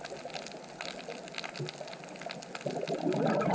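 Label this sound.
water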